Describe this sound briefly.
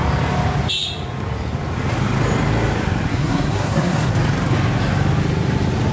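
Motorbike engine running steadily close by, a low pulsing rumble.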